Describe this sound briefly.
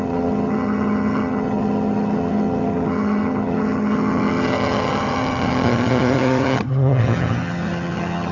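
BMW M3's twin-turbo inline-six running hard around a race track, its pitch climbing steadily through each gear and dropping sharply at each manual gear change, several times over.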